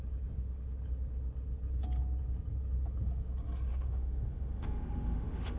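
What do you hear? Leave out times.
Scattered light clicks and knocks of small plastic and metal lamp parts and screws being handled during a bulb replacement, over a steady low hum.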